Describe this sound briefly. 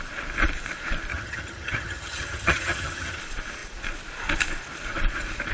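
A runner's footfalls thudding irregularly as he pushes through tall wet grass and undergrowth, with the vegetation swishing and brushing against his legs and body.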